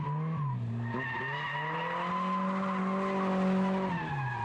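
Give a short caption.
Drift cars sliding through a corner: engines revving hard up and down while the rear tyres squeal in long, wavering screeches. It breaks off briefly a few times as one slide ends and the next begins.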